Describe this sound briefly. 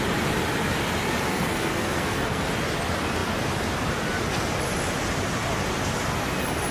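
Steady city street traffic noise, a continuous wash of passing cars and buses.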